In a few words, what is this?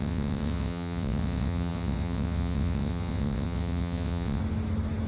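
machine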